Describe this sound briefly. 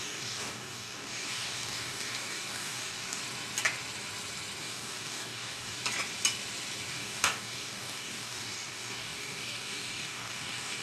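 Sliced bamboo shoots sizzling steadily in a frying pan with oil, vinegar and soy sauce as a metal spatula stirs them.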